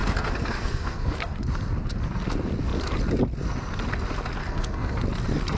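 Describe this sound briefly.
Wind rushing over an action camera's microphone as a mountain bike descends a dry dirt trail at speed, with tyres crunching over the dirt and frequent short rattles and knocks from the bike over bumps.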